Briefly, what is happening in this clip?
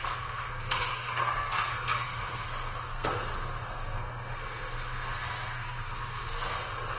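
Ice hockey play: skate blades scraping on the ice.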